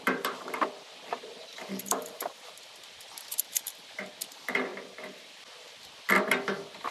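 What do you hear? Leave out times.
A hand wrench clinking and scraping on metal pipe fittings as a 90-degree elbow is threaded and tightened onto a fuel transfer pump, in irregular clicks and short scrapes with pauses between.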